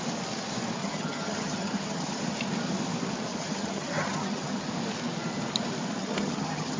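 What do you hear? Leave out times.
Ribeye steaks sizzling steadily on a wire grate over a wood fire, with a few faint crackles from the burning logs.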